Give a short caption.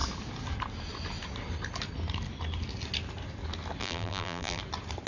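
A dog chewing a raw turkey wing: a run of sharp, irregular crunches as its teeth break through meat and bone.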